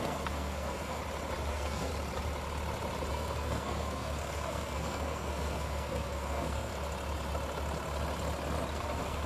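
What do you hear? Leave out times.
Deutz-Fahr tractor's diesel engine running steadily under load while it drives a rotary tiller through the dry field, a continuous low hum with an even rushing noise over it.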